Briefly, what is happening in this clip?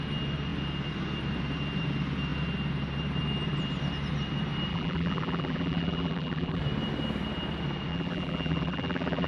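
PZL W-3A Sokol helicopter's twin turboshaft engines and rotor running up for takeoff.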